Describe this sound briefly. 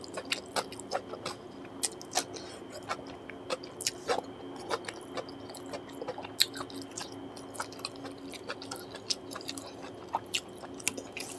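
Close-miked chewing and wet mouth smacks of a man eating rice and chicken liver and gizzard curry by hand.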